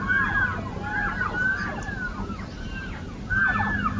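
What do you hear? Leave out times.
A herd of elk calling far off.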